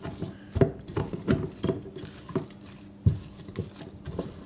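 A hand mixing and squeezing a sticky dough of ground cooked rice in an enamel pot: irregular soft squelches and pats, a few each second.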